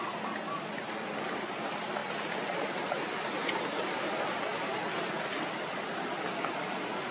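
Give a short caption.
Steady outdoor background hiss, fairly quiet, with a few faint brief squeaks and ticks.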